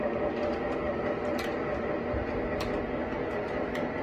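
Lionel O-gauge toy freight cars rolling on tubular three-rail track: a steady metallic rumble of the wheels, with a few sharp clicks about a second apart.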